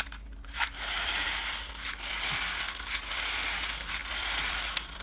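Plastic toy police car being handled: a click, then a steady rough plastic rasping for about four seconds, ending with another click.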